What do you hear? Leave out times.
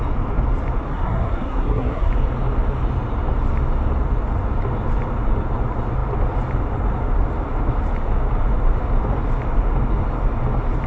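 Steady road noise of a car cruising at highway speed, heard inside the cabin: a constant low rumble with tyre hiss from wet pavement.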